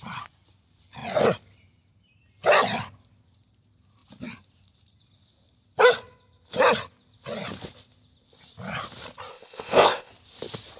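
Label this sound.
dog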